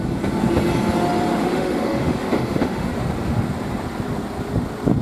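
SNCB local electric train passing over a level crossing: a steady rumble of wheels on rail, with sharp clacks as the wheels cross the rail joints. It eases slightly as the last car goes by.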